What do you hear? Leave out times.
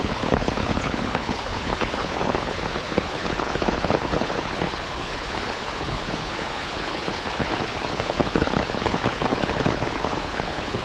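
Heavy rain falling steadily, a dense patter of countless drops.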